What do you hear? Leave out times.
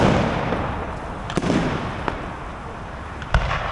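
Professional fireworks display.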